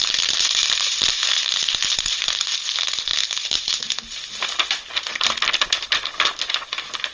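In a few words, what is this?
crackling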